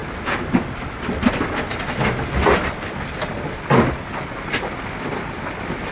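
Newborn puppies about a week and a half old nursing, giving short scattered squeaks and grunts; the two loudest come about two and a half and four seconds in.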